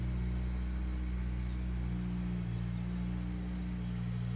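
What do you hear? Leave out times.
Small crawler bulldozer's diesel engine running steadily under load as the blade pushes a heap of loose dirt.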